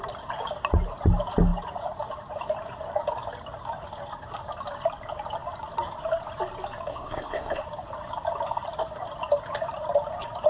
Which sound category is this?
Soundscapes > Other